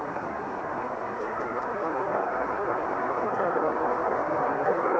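Airbus A380 jet engines at takeoff thrust as the airliner climbs out, a steady rushing jet noise that grows slowly louder, with faint whining tones coming in during the second half.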